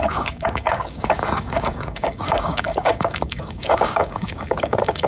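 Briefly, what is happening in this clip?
Pomeranian lapping and licking soft puree from a small ceramic bowl: a fast run of wet licks and mouth clicks, broken by two short pauses.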